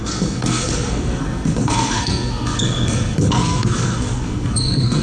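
Pickleball rally: paddles striking a plastic pickleball with several sharp pops, the first about half a second in as the serve is hit. Short high squeaks of shoes on the hardwood floor come in between.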